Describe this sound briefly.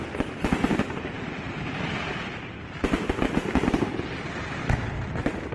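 Fireworks display.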